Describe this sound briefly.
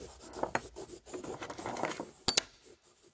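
Scratchy scribbling on paper: quick, irregular scratching strokes with small sharp ticks among them.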